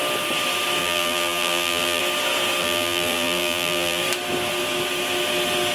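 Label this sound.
table saw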